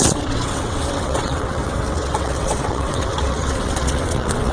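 Steady low rumble and hiss of wind and outdoor noise on a handheld phone's microphone, with a short rustle of handling right at the start.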